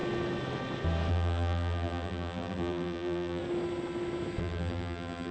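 Electric motor and propeller of a Bixler 3 RC plane whining steadily in flight, its pitch dipping slightly about three and a half seconds in as the throttle changes.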